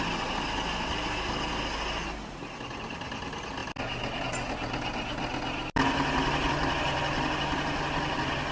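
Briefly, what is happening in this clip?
Komatsu D155A bulldozer's diesel engine running steadily.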